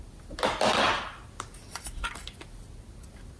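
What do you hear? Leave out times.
Light clicks, taps and rustles of small plastic toys being handled.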